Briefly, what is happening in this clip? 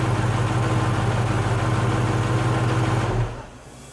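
Mercedes-Benz S-Class engine idling steadily, holding its idle with new MAF and MAP sensors fitted, which the owner takes as the repair working.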